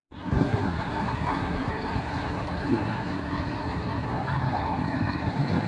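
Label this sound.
truck engine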